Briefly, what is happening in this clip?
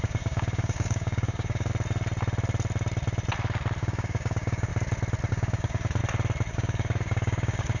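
Motorcycle engine running steadily, driving the rear wheel spinning on its stand while corn cobs are pressed against the tyre to strip the kernels. A few faint clicks sound over the steady hum.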